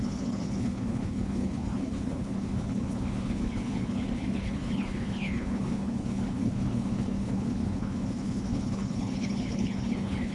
Soundscapes > Urban
AMBSubn-Summer Morning Birdsong in Neighborhood Cul de sac, Nearby pool pump, AC hum, train noise QCF Trussville Alabama Zoom H1n
Early summer morning in a wooded neighborhood in Central Alabama. AC Hum, Pool Pump, automated pool cleaner, distant train yard noise.
summer, Train